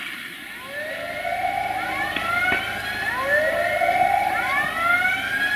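Level-crossing warning siren sounding in repeated rising wails, one about every two and a half seconds, signalling an approaching train.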